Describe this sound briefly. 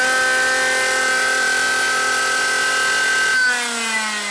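Two-stroke racing kart engines revving, the pitch climbing and falling as the throttle is worked, with more than one engine overlapping.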